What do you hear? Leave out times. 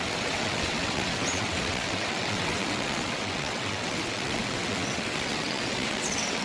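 Steady rush of canal water flowing under a bridge.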